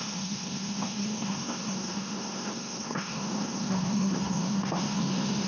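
A steady hiss with a faint low hum under it. A few small clicks, about three seconds in and again near five seconds, come from a small screwdriver and wires being handled at an LED driver's screw terminal.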